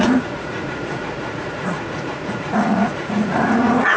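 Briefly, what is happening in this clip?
Saint Bernard puppies, just under three weeks old, grumbling and growling in short bursts as they play-fight.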